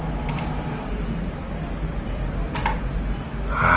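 A computer mouse button clicked twice, each a short sharp click, about two seconds apart. Near the end there is a brief, louder noisy burst.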